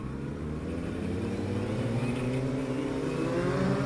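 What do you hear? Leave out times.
Sport motorcycle engine accelerating hard in a rolling-start street race, pulling steadily up through the revs and growing louder.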